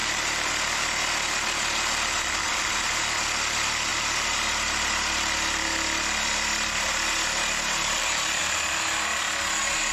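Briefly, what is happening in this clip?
A handheld power tool running steadily under load.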